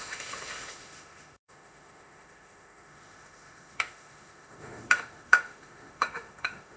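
Water poured into a hot frying pan of sautéed vegetables sizzles for about a second and a half. A few seconds later come about six sharp knocks as julienned carrot sticks are tipped from a bowl into the pan.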